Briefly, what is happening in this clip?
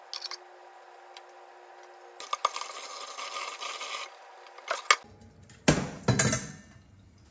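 Kitchen utensils and dishes being worked.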